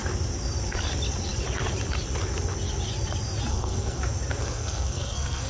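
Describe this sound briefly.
Steady high-pitched insect drone, with a low rumble underneath and scattered faint clicks.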